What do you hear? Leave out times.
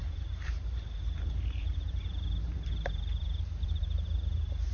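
An insect chirping faintly in short, high, rapid trills that repeat with brief gaps, over a low rumble and a few soft clicks.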